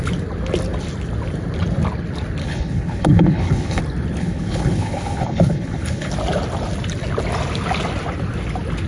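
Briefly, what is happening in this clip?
Kayak being paddled: paddles working the water over a steady low rush of water and wind, with a few sharp knocks.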